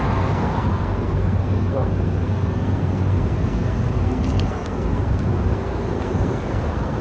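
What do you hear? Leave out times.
City street traffic.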